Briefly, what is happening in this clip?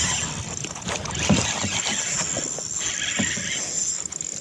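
Knocks and clatter of gear against a fishing kayak.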